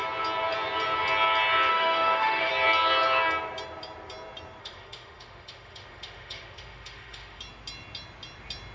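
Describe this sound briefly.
CSX diesel locomotive's multi-chime air horn sounding the grade-crossing signal of long, long, short, long blasts, the last one the longest.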